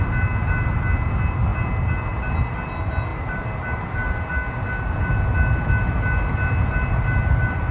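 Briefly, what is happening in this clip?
Railroad grade-crossing warning bells ringing steadily over a low rumble.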